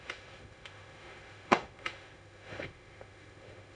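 Plywood wire soap cutter worked through a round cake of soap: a few light taps and one sharp wooden knock a little under halfway through.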